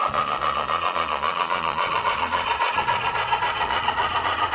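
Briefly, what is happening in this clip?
Soundtraxx Tsunami 2 decoder's steam sound from a model Union Pacific 3985 Challenger running by: a fast, steady run of hissing exhaust chuffs through the locomotive's small speakers.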